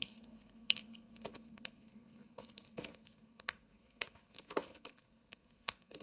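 Thin, brittle flakes of bar soap being crumbled and snapped between the fingers: irregular sharp crackles and crunches, loudest about half a second in and again near the end.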